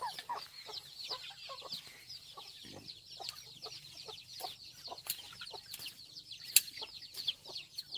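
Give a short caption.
Chickens clucking.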